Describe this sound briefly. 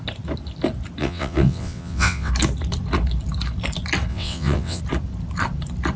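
Close-miked biting and chewing of wet chalk mixed with clay paste.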